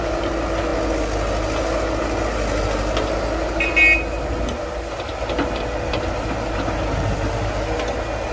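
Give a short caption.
Diesel engines of an excavator and a dump truck running.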